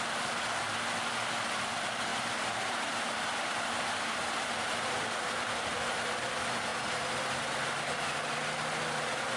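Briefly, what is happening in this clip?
Steady outdoor background noise: an even hiss with a faint low steady hum, unchanging, with no distinct calls or knocks.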